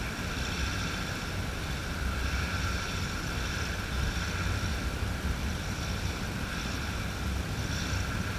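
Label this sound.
ambient rumble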